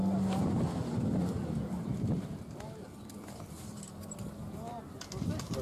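Indistinct voices with a steady low hum in the first second and a half, then quieter murmuring and a few light clicks.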